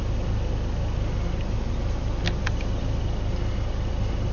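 Car engine running, heard from inside the car as a steady low rumble, with two faint clicks about two and a half seconds in.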